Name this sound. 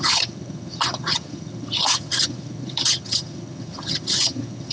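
cards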